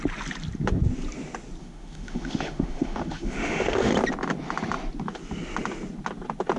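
Scattered knocks and clicks in a small rowboat as the oars are lifted out of the water and the net float and gear are handled against the hull.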